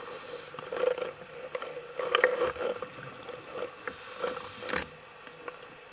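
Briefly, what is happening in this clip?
Outboard motors of panga fishing boats overhead, heard underwater.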